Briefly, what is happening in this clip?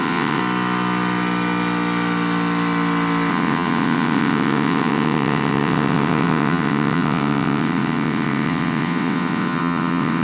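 Cagiva Raptor 1000's V-twin engine running hard at high revs under load on a roller dyno.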